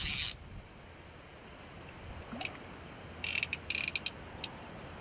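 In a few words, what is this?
fishing reel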